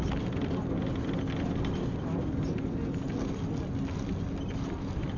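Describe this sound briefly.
Inside a LAZ-695N bus under way: the rear-mounted ZIL-130 V8 petrol engine running at a steady pitch over road rumble, with the body and windows rattling.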